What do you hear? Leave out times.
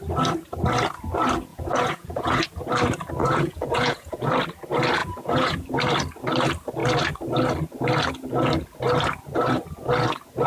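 Brastemp BWG12 top-load washing machine agitating a load of jeans in sudsy water during the wash stage.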